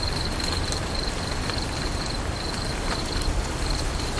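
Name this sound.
cricket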